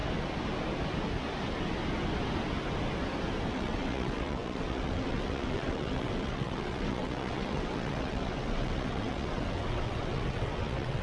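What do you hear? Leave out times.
Glacier-fed waterfall torrent rushing through a narrow rock gorge, a steady, dense roar of white water.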